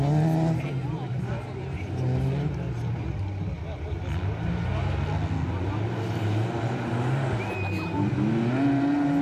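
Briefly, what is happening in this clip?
Off-road racing buggy engines revving hard and backing off again and again as the buggies accelerate down the dirt track and slow for its corners. The pitch keeps climbing and dropping throughout.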